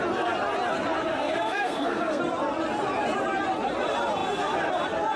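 A crowd of many voices shouting and clamouring over one another during a brawl between two factions at a political meeting.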